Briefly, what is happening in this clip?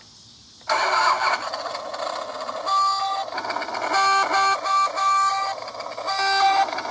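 Toy ride-on motorcycle running with a steady whirring noise.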